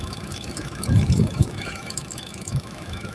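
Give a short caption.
Small wheels of a scooter-like ride rolling along asphalt, a low uneven rumble that swells several times.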